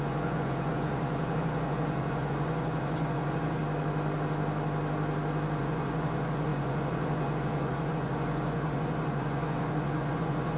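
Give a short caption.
Microwave oven running with a steady hum, with a few faint, brief high crackles from sparks arcing on the CD-Rs inside.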